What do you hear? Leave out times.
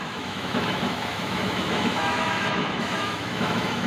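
Gravity-feed paint spray gun and its compressed-air supply hissing steadily while paint is sprayed onto a car door.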